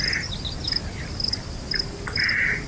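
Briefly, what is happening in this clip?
Evening outdoor ambience: crickets chirping in a steady, evenly pulsed high trill.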